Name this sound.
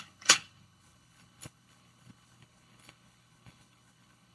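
makeup items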